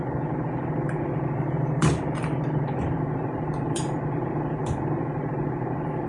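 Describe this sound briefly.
Steady machine hum of a PlayStation 3 running with a DVD just loaded into its disc drive, with a few scattered clicks.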